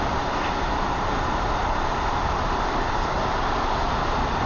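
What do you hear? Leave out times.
A car driving through city streets: steady tyre and engine noise with a deep hum.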